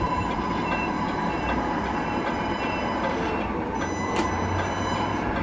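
Tamiya Scania radio-controlled tractor truck driving slowly back and forth: steady mechanical running from its motor and drivetrain, with one sharp click about four seconds in.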